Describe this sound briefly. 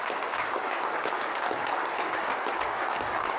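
Audience applauding: many people clapping together, breaking out suddenly and holding steady and dense.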